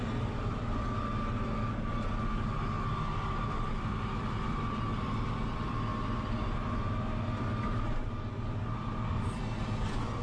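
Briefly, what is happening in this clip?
Valtra N 121 tractor's diesel engine running steadily under load, heard from inside the cab while mowing.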